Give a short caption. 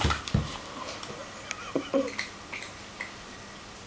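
A kitten's paws thumping and scrabbling against a wall and a wooden floor as it pounces at shadows: a handful of quick knocks.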